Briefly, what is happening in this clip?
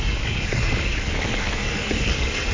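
Mountain bike riding down a rough dirt singletrack: a steady rumble of the tyres over the ground with frequent knocks and rattles from the bike.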